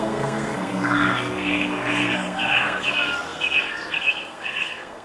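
Birds calling: a run of short chirping calls, about two a second, over held low tones that fade. The whole sound fades out toward the end.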